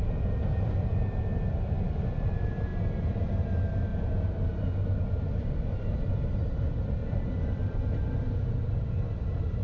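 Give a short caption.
Alstom Citadis low-floor tram running: a steady low rumble from the wheels and running gear.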